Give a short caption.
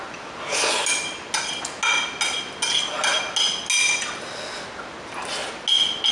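Wooden chopsticks clinking and scraping against a ceramic noodle bowl: many short, ringing clinks as the last noodles are scooped up. Between the clinks, faint hard breathing and sniffling from eating very spicy noodles.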